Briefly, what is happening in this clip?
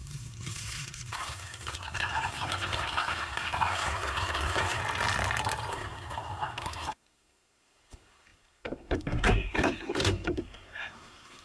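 Coffee grounds rustling into a paper filter.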